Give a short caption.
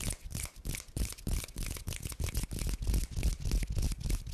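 Hands and fingertips rubbing and fluttering right at a microphone: a fast, dry, scratchy stream of skin-on-skin strokes, with a few short pauses.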